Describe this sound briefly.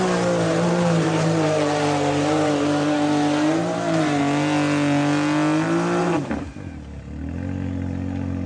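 Can-Am Maverick X3 side-by-side's turbocharged three-cylinder engine revving hard as it drives into deep mud.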